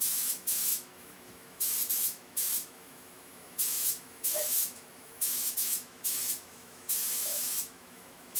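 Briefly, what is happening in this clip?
Gravity-feed air spray gun hissing in bursts as the trigger is pulled and released while spraying paint.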